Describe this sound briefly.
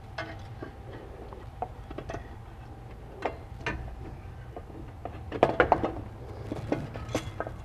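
Scattered light metallic clinks and knocks as a new exhaust manifold and catalytic converter assembly is lowered into the engine bay and worked over the cylinder-head studs.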